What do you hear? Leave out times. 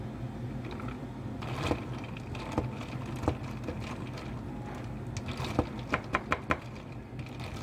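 Iced drinks being made in a plastic cup: ice clinking and knocking in short clicks as a syrup pump is pressed and an iced vanilla latte is stirred, over a steady low hum.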